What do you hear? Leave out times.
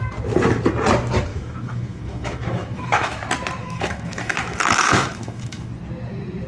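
Cardboard box packaging and school items being handled, rustling and crinkling in several short bursts.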